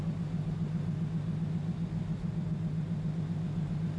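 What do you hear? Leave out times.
Modified early Ford Bronco's engine running steadily at low revs as the truck crawls down a rough dirt trail, a constant low hum.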